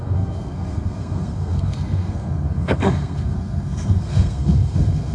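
Steady low rumble of a car driving, heard from inside the cabin: road and engine noise. A short squeak falls quickly in pitch about three seconds in.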